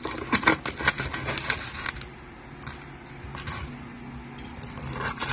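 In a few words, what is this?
knife cutting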